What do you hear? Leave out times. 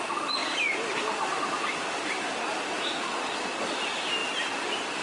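Small birds chirping and trilling in the trees, with short rattling trills and gliding whistled notes.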